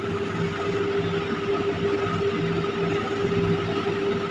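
A steady hum made of a constant tone over an even hiss, with no sudden sounds: background machine or room noise.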